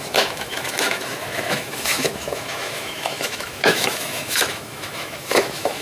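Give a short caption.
Cardstock journal pages being turned and handled: scattered soft paper rustles and light taps.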